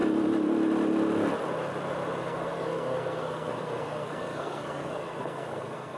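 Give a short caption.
Vehicle engine running at a steady pitch.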